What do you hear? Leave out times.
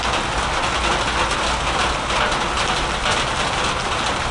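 Steady rain falling, the drops striking nearby surfaces in many small ticks, over a low steady rumble.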